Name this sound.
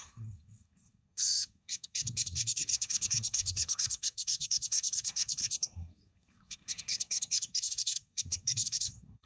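sunbird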